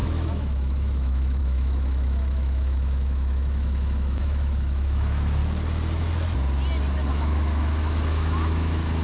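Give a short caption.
Open-sided zoo shuttle cart on the move: a steady low rumble from the ride, with indistinct voices over it.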